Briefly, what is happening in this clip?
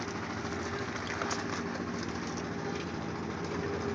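An engine running steadily under repeated scraping strokes of shovels and rakes through wet concrete.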